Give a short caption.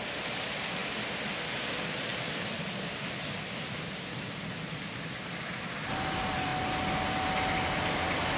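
Heavy farm machinery running steadily: combine and tractor engines working through the corn harvest.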